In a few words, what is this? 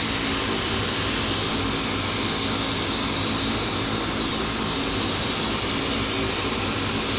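spray gun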